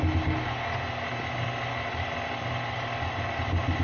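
KitchenAid Classic stand mixer running steadily, beating thick peanut butter cookie dough in its stainless steel bowl, with a few low thumps near the start and again near the end.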